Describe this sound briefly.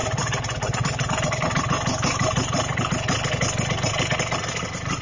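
Yamaha RX-King's two-stroke single-cylinder engine idling with a fast, even popping beat, freshly run after a cylinder rebore with a new liner.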